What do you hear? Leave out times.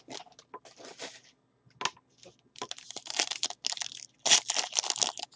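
Football trading-card pack wrappers being torn open and crinkled by hand, in repeated irregular bursts of tearing and rustling with short pauses between.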